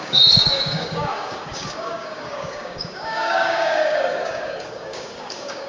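A handball bouncing several times on the hardwood court, just after a short high whistle as play restarts from the centre. Voices in the hall rise and fade a couple of seconds later.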